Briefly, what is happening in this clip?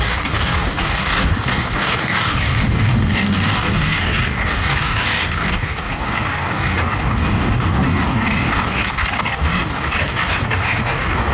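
Gas string trimmer running steadily as it cuts weeds along the base of a fence and the sidewalk edge, its engine whine wavering in pitch as it works.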